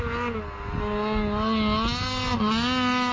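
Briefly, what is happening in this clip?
Mountain snowmobile engine running at high revs through deep snow, the revs rising and falling.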